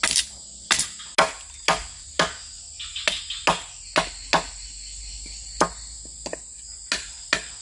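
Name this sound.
wood chopping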